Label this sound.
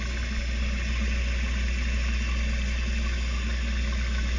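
mechanical hum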